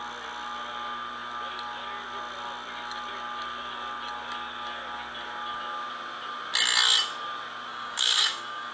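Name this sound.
chain sharpener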